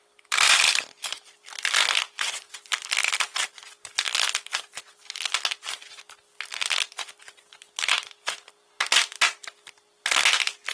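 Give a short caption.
Dried, brittle coating on soft clay bars cracking and crinkling as fingers squeeze, break and peel it away. The crisp crackles come in quick irregular bursts, one after another.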